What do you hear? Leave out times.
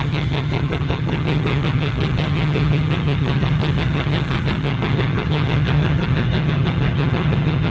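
Three-cylinder Peppercorn A1 Pacific steam locomotive 60163 Tornado working hard as it passes close beneath.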